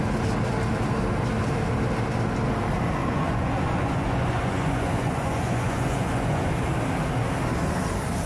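Steady mechanical rumble with hiss from paint-booth machinery, with no break until it cuts off abruptly near the end.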